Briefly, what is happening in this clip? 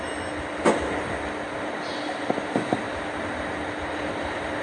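Altar bells rung at the priest's communion give a high metallic ringing.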